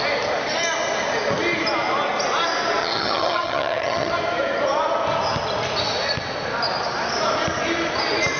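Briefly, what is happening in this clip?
Basketball game in a large gymnasium: a ball bouncing on the hardwood court among scattered knocks and shoe noise, under constant overlapping chatter from players and spectators echoing through the hall.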